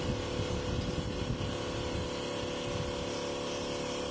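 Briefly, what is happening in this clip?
Small automatic-feed CNC wood lathe running: steady machine hum with several held tones, mixed with cutting noise as the tool turns a spinning wooden blank.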